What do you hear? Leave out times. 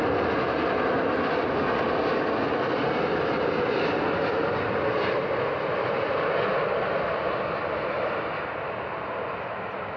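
Airbus A380-861's four Engine Alliance GP7200 turbofans at approach power as the airliner passes low on final approach.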